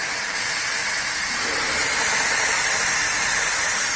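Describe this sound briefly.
Steam hissing steadily out of the release vent of a Tefal CY505E40 multi-cook pressure cooker while the pressure-release button on the lid is held down. The cooker is letting out its remaining pressure, and the lid will not open until all the steam has gone.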